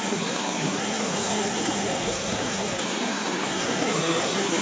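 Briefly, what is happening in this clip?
Small waterfalls on a steep mountain stream pouring into plunge pools.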